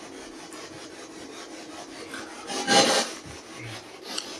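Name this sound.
scuff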